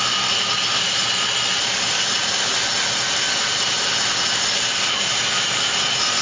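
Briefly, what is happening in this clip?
Die grinder with a rotary burr running at high speed and cutting into a Dart Pro 1 big-block Chevy cylinder head's exhaust port, removing raw material to enlarge the port. A steady high whine over a rasping cut.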